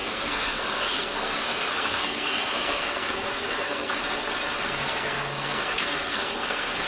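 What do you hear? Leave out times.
Steady hum and hiss of hospital room equipment, with a couple of faint ticks.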